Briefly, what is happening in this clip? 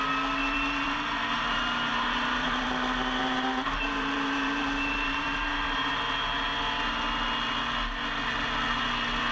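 Race-tuned BMC A-series four-cylinder engine of a classic Mini race car heard from inside the cabin at full throttle, its note climbing steadily and dropping back at several gear changes.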